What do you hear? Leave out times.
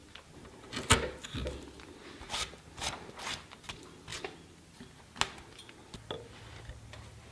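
Wide timber-framing chisel cleaning out a mortise in a wooden post.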